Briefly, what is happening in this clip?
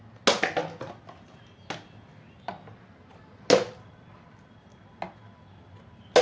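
A partly filled plastic water bottle being flipped again and again onto a Rubik's cube on a cube mat, each landing a sharp knock or clatter of bottle against cube and mat.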